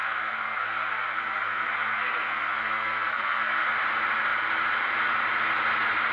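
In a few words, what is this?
tractor engine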